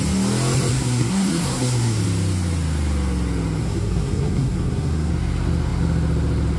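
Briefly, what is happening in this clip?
Ford V8 engine cranked by its starter on a jump-pack boost, the battery being dead.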